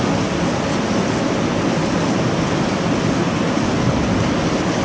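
A congregation leafing through their Bibles to find the announced passage, many pages turning at once in a steady rustling hiss.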